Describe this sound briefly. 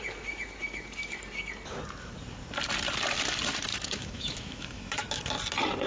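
Boiled potato sticks lifted from a pot of boiling water on a perforated metal skimmer.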